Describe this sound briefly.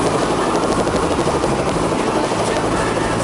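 Helicopter running on the ground close by, its main rotor turning. A loud, steady engine and rotor noise with a rapid pulsing.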